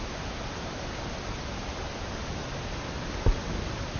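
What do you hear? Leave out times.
Steady hiss of background noise.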